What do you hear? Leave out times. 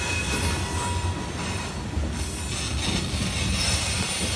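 Covered hopper cars of a freight train rolling past on a curve, a steady low rumble of wheels on rail with hissing flange noise.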